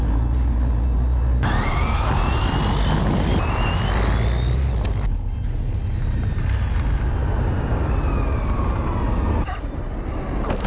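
Traxxas Rustler VXL brushless RC stadium truck at full speed, heard from a camera riding on the truck. The whine of its motor and gears rises steeply about one and a half seconds in as it accelerates, then falls away slowly as the truck slows, over heavy wind and road rumble. Near the end it quietens, with a few sharp clicks.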